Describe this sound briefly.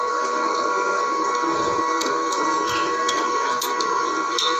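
Steady background hum with a few faint metal clicks from locking pliers and a wrench working a stuck bolt on an engine cylinder head.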